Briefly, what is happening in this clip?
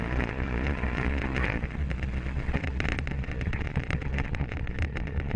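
Polaris RZR XP 1000 side-by-side driving on a gravel track: its parallel-twin engine running at a fairly steady pace, with wind noise on the microphone and a dense rattle of clicks from the tyres and gravel.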